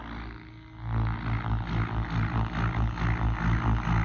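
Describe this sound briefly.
Banshee 850 radio-controlled model helicopter flying, its motor and rotor tone gliding up and down in pitch.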